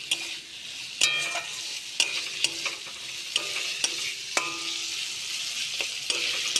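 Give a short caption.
Tomato and spice paste sizzling as it fries in a metal kadai, stirred and scraped with a metal spatula: a steady hiss with frequent clicks and short metallic rings of the spatula on the pan.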